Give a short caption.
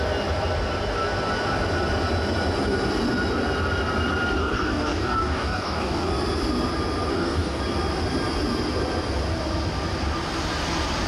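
A vehicle passing in the street, with a heavy low rumble and a high whine that slides slowly down in pitch.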